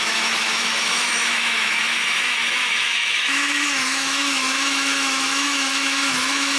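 Countertop electric blender running, blending sliced banana and apple with milk into a smooth juice. The motor runs steadily and its pitch steps up about three seconds in.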